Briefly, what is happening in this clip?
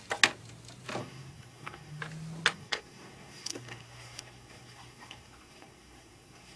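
Scattered sharp clicks and light taps of wiring and plastic cable clips being handled inside a desktop computer case.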